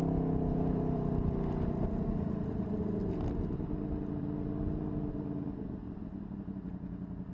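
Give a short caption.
Honda VFR800's V4 engine running at steady cruising revs, with wind buffeting on the microphone.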